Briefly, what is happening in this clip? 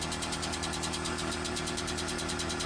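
Hydraulic press pump running steadily under load with a rapid, regular pulsing over a low hum while the ram slowly compresses a sponge.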